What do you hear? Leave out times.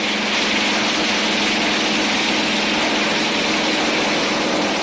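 Industrial chain-plate-fed wood chipper and its conveyors running, a loud steady mechanical din.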